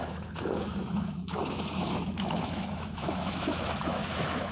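Shallow lake water lapping and sloshing at the shore, with a steady hiss that grows a little louder about one and a half seconds in.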